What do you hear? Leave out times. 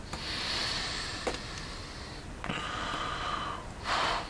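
A person breathing quietly near the microphone.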